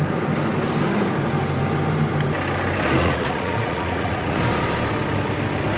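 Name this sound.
backhoe loader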